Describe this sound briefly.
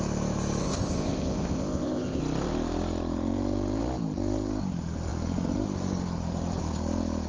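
Yamaha YZ426F's four-stroke single-cylinder engine running steadily.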